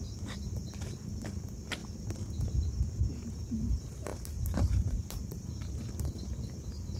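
Wood bonfire burning, faint, with sparse irregular crackles and sharp pops from the burning wood over a low rumble. A few louder pops come in the middle.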